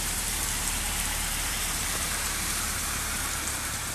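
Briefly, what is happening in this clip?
Heavy rain pouring down onto a wet paved street, a steady hiss of drops hitting asphalt and standing water, with a low rumble underneath.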